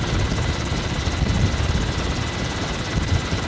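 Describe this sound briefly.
Steady helicopter rotor and engine noise with a faint high whine over it, as heard from an aircraft filming from the air.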